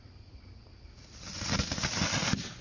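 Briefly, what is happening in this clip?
Ground fountain firework spraying sparks.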